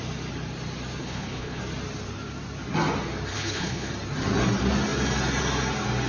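Doosan forklift engine running, then revving harder as the truck drives off carrying a long steel pipe, growing louder about four seconds in. A single knock sounds about two and a half seconds in.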